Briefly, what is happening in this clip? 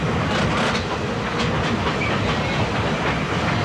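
Electric trolley car running along rails.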